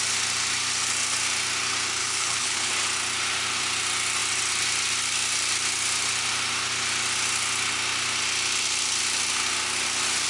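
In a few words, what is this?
machine hum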